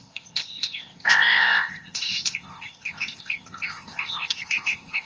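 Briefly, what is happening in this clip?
Small birds chirping and twittering throughout.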